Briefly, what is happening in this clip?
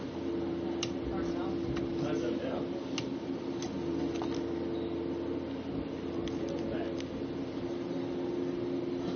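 A steady low hum under faint distant voices, with a few short sharp knocks scattered through.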